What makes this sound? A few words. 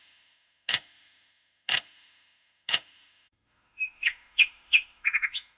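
clock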